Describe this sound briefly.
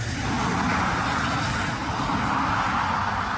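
Airliner engines running loud and steady close by.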